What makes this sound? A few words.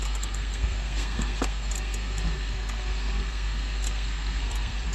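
computer mouse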